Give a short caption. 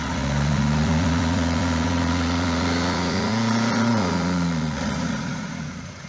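Nissan Qashqai 2.0 dCi four-cylinder common-rail diesel engine running.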